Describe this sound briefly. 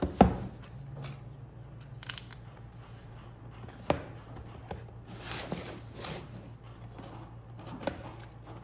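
Hands handling an iPad Pro's retail box and packaging: scattered taps and knocks.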